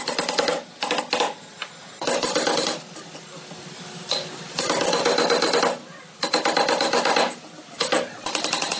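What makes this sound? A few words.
chisel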